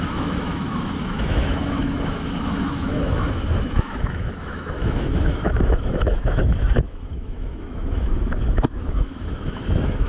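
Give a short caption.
Helicopter hovering low overhead: steady rotor and engine noise, with its downwash buffeting the microphone.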